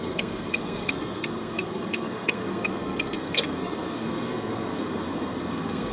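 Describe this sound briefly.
Steady road and engine noise inside a moving car's cabin.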